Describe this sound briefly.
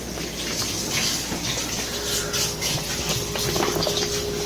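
Plastic dog food bag crinkling and crackling as a pet shifts around inside it.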